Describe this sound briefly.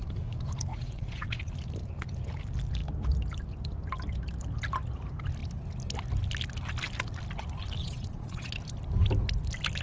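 Water trickling from a bamboo spout and splashing into cupped hands, with scattered drips.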